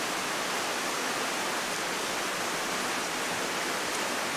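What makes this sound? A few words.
stream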